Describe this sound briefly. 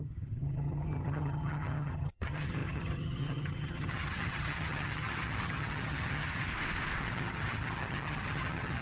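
Motorcycle engine running while riding, with wind rushing over the microphone.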